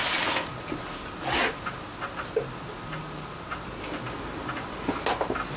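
Paper rustling for a moment at the start, then scattered light clicks and taps as a spoon, a plastic tub of seed mix and a plastic peanut butter jar are handled on a countertop; the sharpest tap comes about four and a half seconds in.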